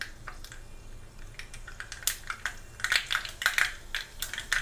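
Mustard seeds popping in hot coconut oil in a small pan, the tempering stage where the bursting seeds show that the oil is hot enough. Scattered sharp pops and crackles, growing much thicker about three seconds in.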